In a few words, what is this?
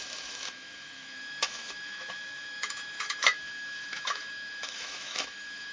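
angle grinder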